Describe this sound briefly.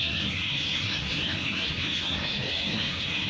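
A dense, continuous chorus of many birds chirping at once.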